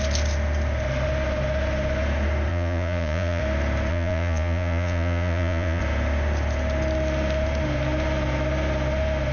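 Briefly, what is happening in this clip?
Mini excavator's diesel engine running steadily under load while the bucket digs, with a steady higher tone over the engine hum. Short clicks and scrapes come through as the bucket cuts into the soil and stones.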